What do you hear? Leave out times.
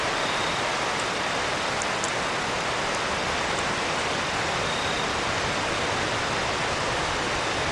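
Steady, even rushing outdoor background noise.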